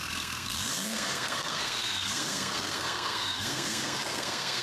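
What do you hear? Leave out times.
Porsche 991.2 Carrera S 3.0-litre twin-turbo flat-six blipped again and again through an Armytrix valvetronic exhaust, each rev rising and falling quickly back to idle. The first series of revs is with the exhaust valves closed.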